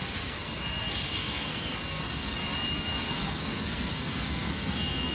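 Steady road-traffic engine noise, with a low rumble slowly building toward the end as an approaching train nears.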